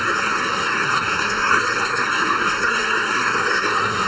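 A steady, even rushing noise with no words over it.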